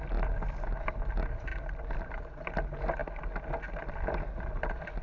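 Wind buffeting the microphone as a steady low rumble, with the rattling and crunching of a bicycle rolling over a rough dirt track: many short clicks and knocks.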